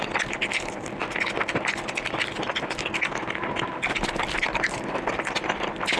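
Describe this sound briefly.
Close-miked ASMR eating sounds: a steady stream of wet chewing, lip smacks and clicks as rice and curry are eaten by hand, with the squish of fingers mixing the rice.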